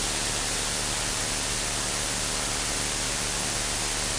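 Steady hiss with a faint low hum: the noise floor of an investigation audio recording played back at high gain, with no voice in it.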